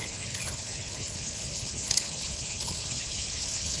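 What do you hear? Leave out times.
Steady background insect chorus.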